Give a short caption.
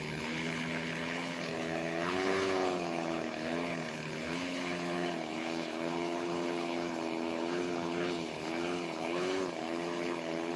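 RC aerobatic plane's two-stroke gas engine and propeller in a nose-up prop-hang hover. The engine pitch rises and falls constantly as the throttle is worked to hold the plane in the hover.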